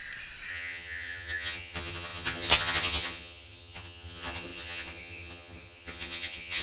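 Swiftlets chirping and twittering in a swiftlet house, with a louder rustling burst about two seconds in and scattered clicks.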